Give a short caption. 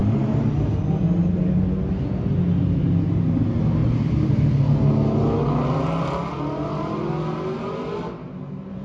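Historic race and sports car engines running as the cars pass at low speed.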